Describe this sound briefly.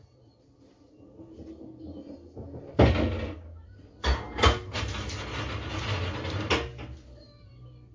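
Pool balls on a bar-style pool table.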